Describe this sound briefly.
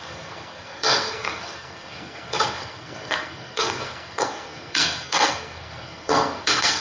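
Metal spoon stirring chicken pieces in a pan, clinking and scraping against the pan's side and bottom.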